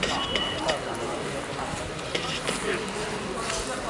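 Indistinct voices of people talking at a distance, with a few sharp clicks and knocks scattered through.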